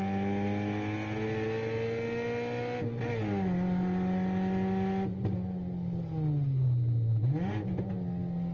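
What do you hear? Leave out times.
Car engine heard from inside the cabin, accelerating hard.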